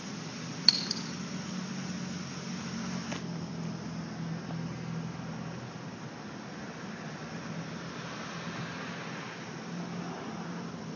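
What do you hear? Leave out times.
Steady low hum of outdoor background noise.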